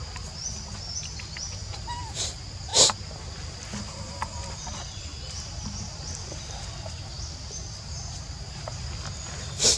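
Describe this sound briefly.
Steady high-pitched drone of forest insects, with three brief sharp sounds.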